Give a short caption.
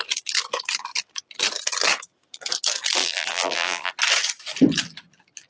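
Thin clear plastic film crinkling as it is peeled off a new stencil and handled.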